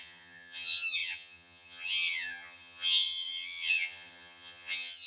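Very young calico kitten mewing repeatedly in distress while held away from its mother: five loud, high cries about a second apart, each rising then falling in pitch, the one about two and a half seconds in held longer.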